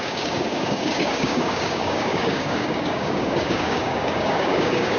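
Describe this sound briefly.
Freight train of container wagons passing close by: steady noise of steel wheels running on the rails, with repeated short clicks as the wagons roll over the track.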